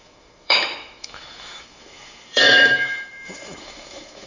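A short clink about half a second in, then a louder knock on a stainless steel mixing bowl near two and a half seconds in that leaves the bowl ringing for about a second, followed by faint scraping of a wooden spoon mixing potatoes in it.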